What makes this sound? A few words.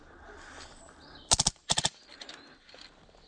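airsoft rifle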